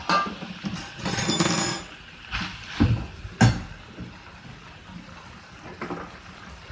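Metal spatula clinking and scraping against a kadhai while crumbled mawa is moved about, a few sharp knocks and a short rattle in the first four seconds, then fainter scraping.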